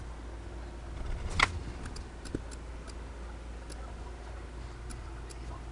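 Light, scattered clicks of a laptop's keys and trackpad over a faint room hum, with one brief louder knock a little under one and a half seconds in.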